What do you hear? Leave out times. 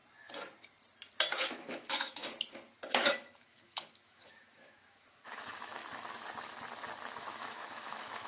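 A steel spoon stirs and scrapes mutton curry in an aluminium pot, knocking loudly against the pot several times.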